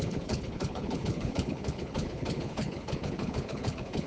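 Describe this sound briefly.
Outrigger fishing boat's engine running steadily with an even, fast pulse.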